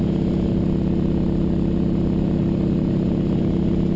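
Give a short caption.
North American AT-6D's nine-cylinder Pratt & Whitney R-1340 Wasp radial engine droning steadily in flight, heard from inside the cockpit.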